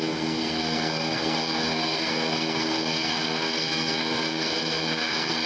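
Beechcraft King Air's twin turboprop engines running at taxi power: a steady propeller drone with a high turbine whine above it.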